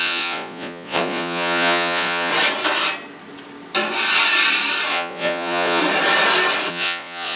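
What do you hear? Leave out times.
A long metal knife blade scrapes along the metal cheese pan as it cuts set rennet curd in vertical strokes.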